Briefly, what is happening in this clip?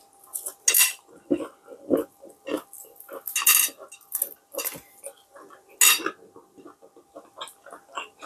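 Crisp fried tilapia being picked apart by hand to take out the bones: scattered crackling and snapping of skin, fins and bones, with several sharp clicks.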